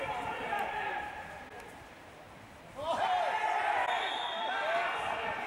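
Men's voices shouting and calling out across an outdoor football pitch during play. The calls drop away briefly and come back louder about two and a half seconds in.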